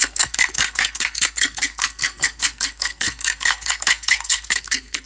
Sound effects > Objects / House appliances
FOODCook-Samsung Galaxy Smartphone, CU Mixing, Egg Yolks, Liquid, In Bowl Nicholas Judy TDC
Mixing liquid egg yolks in a bowl.
eggs, mix, foley, bowl, Phone-recording, yolk